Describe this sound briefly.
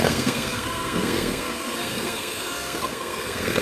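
Electric hand mixer running, its beaters whisking powdered sugar, egg white and lemon juice into sugar icing.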